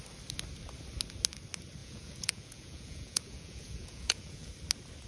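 Campfire of stacked sticks crackling, with sharp irregular pops and snaps, over a low rumble of wind on the microphone.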